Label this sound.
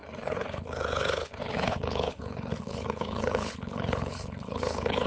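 cheetah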